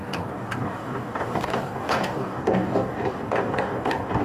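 Scattered light clicks and knocks of hands tightening the screws that fasten a take-up roller into the holder of a DTF printer's take-up device, over a faint steady hum.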